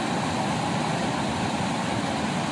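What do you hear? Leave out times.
River rapids rushing steadily over boulders, a continuous even roar of white water.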